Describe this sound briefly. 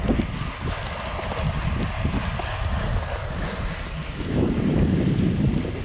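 Wind noise rushing over the microphone of a camera on a moving bicycle, a steady low rumble.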